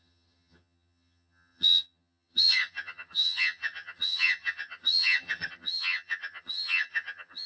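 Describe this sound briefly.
Grey francolin calling: a few single sharp notes.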